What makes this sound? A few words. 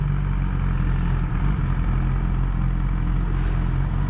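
motorcycle engine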